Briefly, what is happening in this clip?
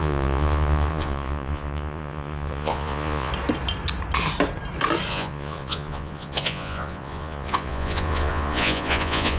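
Scattered clicks and crackles of plastic food-handling gloves being rubbed and pulled off the hands, over a steady low background rumble.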